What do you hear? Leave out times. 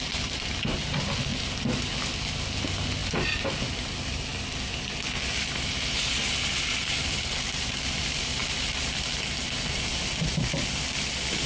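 Salmon and egg omelette sizzling gently in a nonstick frying pan, with a scattering of light clicks and scrapes as a plastic spatula and fork work the egg.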